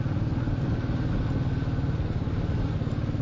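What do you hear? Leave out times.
Royal Enfield Meteor 350's single-cylinder engine running steadily while the motorcycle is ridden.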